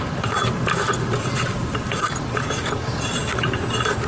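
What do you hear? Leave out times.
A retaining bolt and washer being turned by hand into the shaft of a Polaris drive clutch.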